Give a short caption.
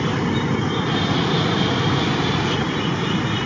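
Steady outdoor background noise, an even rumble and hiss with no distinct calls or knocks standing out.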